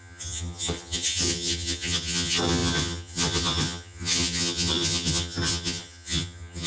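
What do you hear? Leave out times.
Stone pestle crushing and grinding garlic, shallots, candlenuts and salt against a stone mortar (Indonesian ulekan and cobek).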